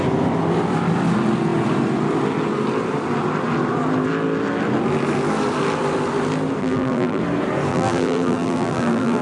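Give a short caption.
BriSCA F1 stock cars' V8 engines racing together at full throttle, several engine notes overlapping and rising and falling without let-up.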